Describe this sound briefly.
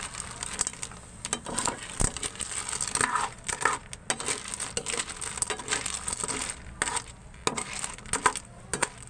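Small freshwater snails in their shells being stirred in a steel wok with a metal spatula, the shells clattering and scraping against the pan in quick irregular clicks, over a steady sizzle from the tomato sauté.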